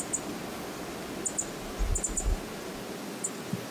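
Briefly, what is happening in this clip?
Steady rushing noise of river water and wind on an outdoor wildlife-camera microphone. About ten sharp, very high ticks come through it, several in quick pairs.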